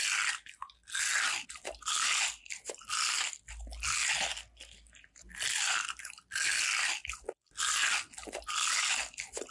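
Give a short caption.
Close-miked biting and chewing of crunchy sweets, a rapid run of crunches with short pauses; it opens with bites of cotton candy on a stick under a hard, glassy sugar glaze.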